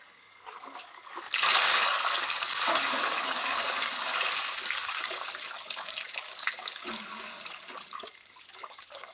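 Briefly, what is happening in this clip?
Elephants drinking at a waterhole: water splashing and sloshing in irregular bursts.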